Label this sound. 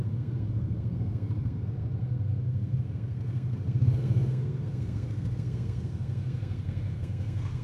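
scooter engine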